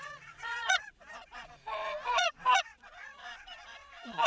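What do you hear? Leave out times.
Geese honking and cackling, many calls overlapping in a steady din.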